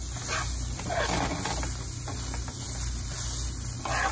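Slotted metal spoon stirring browned ground beef in a nonstick frying pan, scraping the pan in several strokes, over the steady hiss of the meat sizzling.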